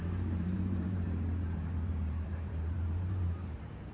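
Low, steady engine rumble of a road vehicle among city street noise, dropping away about three and a half seconds in.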